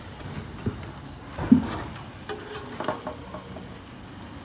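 A metal spatula scraping and knocking against a wok as food is stirred, with a faint sizzle of frying underneath. The knocks come irregularly, the loudest a sharp clank a little before the middle.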